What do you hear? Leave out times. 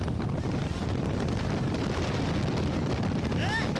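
Cyclone-force wind blasting against the microphone: a loud, steady, heavy rumble of wind noise.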